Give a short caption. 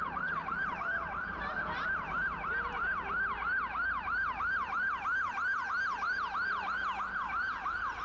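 Emergency vehicle siren on yelp.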